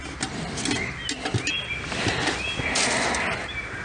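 Light handling sounds at a small metal camp wood stove: a few sharp clicks and knocks, the first three within the first second and a half, over soft rustling of dry leaves.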